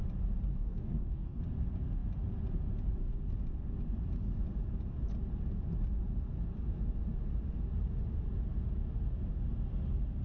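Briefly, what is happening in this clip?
Road and engine noise heard inside the cabin of a 2007 Dodge Charger driving in traffic: a steady low rumble, with a faint engine hum that rises and falls in pitch as the car speeds up and slows.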